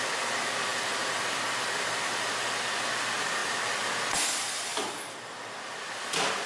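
Radio-frequency bar welder running with a steady rushing, fan-like noise. A sharp clunk comes a little under four and a half seconds in as the press head closes, and a second clunk about two seconds later. The rushing noise drops briefly between the two clunks.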